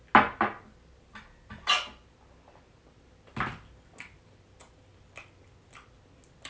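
Tableware clatter at a meal: a few sharp knocks in the first four seconds, then a run of light clicks about every half second as a fork picks at food in a plastic takeout container.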